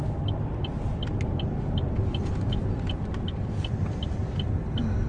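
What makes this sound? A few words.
turn signal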